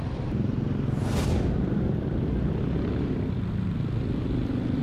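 Wind rumbling and buffeting on the microphone of a riding cyclist's camera. Traffic passes: a brief whoosh about a second in, and a motor vehicle's engine hum near the end.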